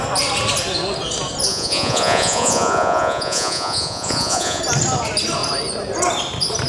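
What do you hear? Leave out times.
Basketball bouncing on a hardwood court, with players' and spectators' voices calling and chatting throughout, echoing in a large sports hall.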